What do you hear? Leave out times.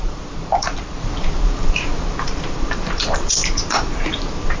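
Two people sipping a frozen apple slush through paper straws: scattered small slurps, lip smacks and swallowing sounds.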